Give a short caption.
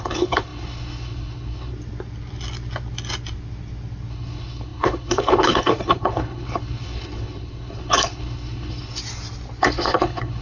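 Plastic vacuum cleaner parts being handled and fitted together: scattered clicks, taps and scraping in irregular clusters.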